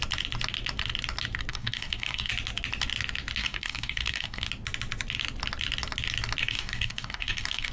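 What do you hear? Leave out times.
Continuous fast typing on a Jacky Bear 65 mechanical keyboard fitted with Krytox 205g0-lubed Alpaca linear switches, a full polycarbonate plate and CRP R4 keycaps. It makes a dense, steady stream of key clacks.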